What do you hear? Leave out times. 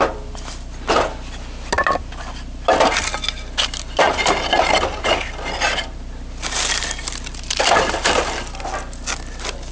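Firewood being shaved and split into kindling with a blade: irregular short scraping, tearing and cracking strokes, coming in clusters with pauses between them, as curls of wood are cut and sticks are stacked in a steel fire pit.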